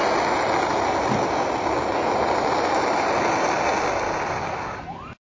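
A steady rushing noise with no tune, like wind or surf, that fades a little and then cuts off suddenly shortly before the end.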